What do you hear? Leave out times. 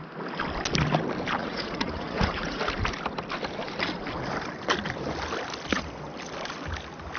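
Sea-kayak paddling on open water: paddle splashes and water slapping the hull, with small sharp knocks.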